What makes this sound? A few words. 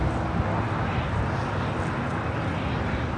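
jet engine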